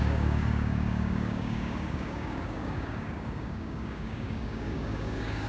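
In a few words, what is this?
engine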